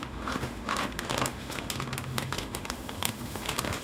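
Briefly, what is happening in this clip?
Clear plastic packaging film crinkling and crackling as hands unwrap and handle a set of toy plastic fruits.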